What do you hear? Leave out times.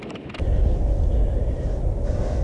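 Light metallic clicks of a wrench working a bolt.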